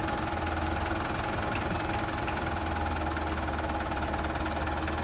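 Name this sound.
tractor engine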